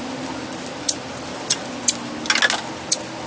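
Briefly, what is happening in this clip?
Irregular small clicks and light rattles of wiring, plastic connectors and cable ties being handled in a car engine bay.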